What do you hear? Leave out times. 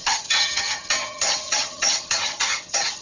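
A metal utensil striking and scraping in a frying pan.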